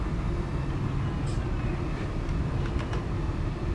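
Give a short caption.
Yale NR035A3 electric stand-up reach truck driving and turning: a steady low rumble with a faint motor hum and a few sharp clicks.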